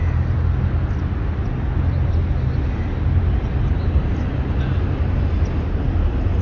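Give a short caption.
Outdoor background noise: a steady low rumble with a few faint short chirps over it.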